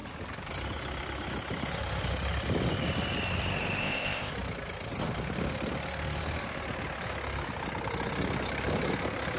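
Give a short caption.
A Mahindra 475 DI tractor's diesel engine runs steadily as it pulls a loaded earth trolley away.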